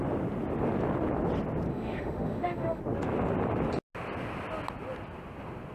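Steady rush of surf and wind on the microphone, with faint voices in the background. The sound cuts out for a moment about three and a half seconds in, and a single sharp click comes about a second later.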